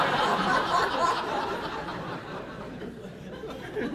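Audience of wedding guests laughing together, loudest at the start and dying away over about three seconds.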